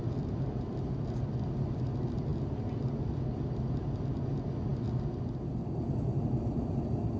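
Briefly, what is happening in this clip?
Steady in-flight cabin noise of an Airbus A350-941 heard from a window seat: the drone of its Rolls-Royce Trent XWB-84 turbofans and air rushing past the fuselage.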